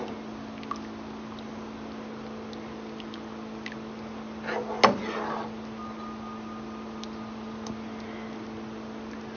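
A metal spoon stirring thick Alfredo sauce in a stainless skillet, giving light scattered clicks and taps against the pan and one louder clack a little past halfway, over a steady low hum.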